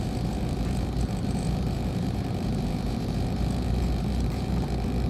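SG90 micro servos of a pan/tilt gimbal buzzing and whirring steadily as they drive it at the lowest speed setting. Some of the higher tones cut off near the end.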